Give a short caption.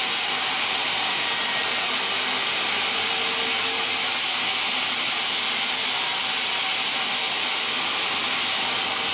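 Sawmill band saw running and cutting lengthwise through a log, a loud, steady noise.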